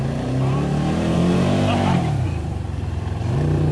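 ATV engine revving up and down as it pushes through swamp grass, its pitch climbing and dropping twice.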